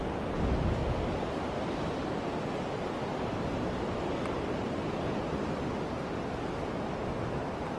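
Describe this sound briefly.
Steady rushing of wind and surf below a sea cliff.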